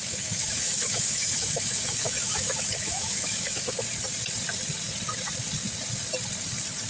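Sliced mushrooms and bell peppers sizzling in sauce in a non-stick pan as they are stir-fried: a steady hiss with scattered light clicks and scrapes of the spatula against the pan.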